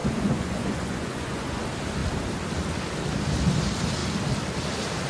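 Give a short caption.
Heavy rain pelting a vehicle's windshield and roof, with wind rumbling against the car, heard from inside the cabin.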